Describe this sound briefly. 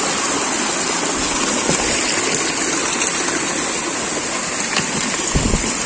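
Water of a mountain stream rushing steadily over rocks.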